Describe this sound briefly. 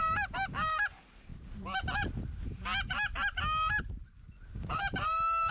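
Snow geese calling.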